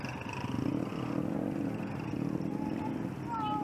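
Street noise dominated by the rough, steady rumble of a motor vehicle's engine running close by, growing louder about a second in. A brief two-pitched tone, falling slightly, sounds near the end.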